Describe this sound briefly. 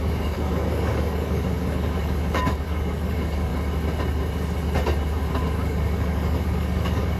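Railroad speeder (track motorcar) running along the rails: a steady low engine drone, with the wheels clicking over rail joints now and then.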